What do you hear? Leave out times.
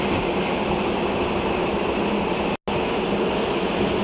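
Steady, loud machinery drone of a ship's engine room with a constant low hum, typical of running diesel generators.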